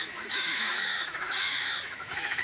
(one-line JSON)
{"title": "Суздаль, Владимирская обл., Россия - Black-headed gulls and frogs", "date": "2021-06-14 15:27:00", "description": "A quarrel of black-headed gulls (or something like that) among themselves and the croaking of frogs in a pond near the territory of the Suzdal Kremlin. Also, the voices of tourists passing by are heard on the recording.\nRecorded with Zoom H2n in 2ch surround mode", "latitude": "56.42", "longitude": "40.44", "altitude": "108", "timezone": "Europe/Moscow"}